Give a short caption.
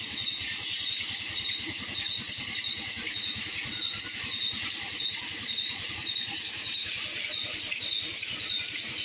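Large vertical band saw running and cutting through a log fed by hand: a steady high hiss of the blade in the wood.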